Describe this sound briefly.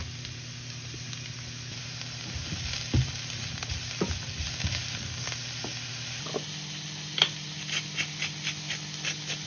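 Food frying in a hot pan.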